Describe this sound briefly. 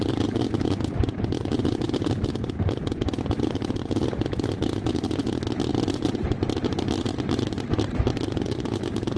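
Daytime fireworks going off in a dense, unbroken barrage of rapid bangs and crackling.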